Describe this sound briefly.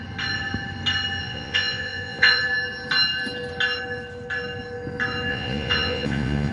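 Passenger train arriving at a station.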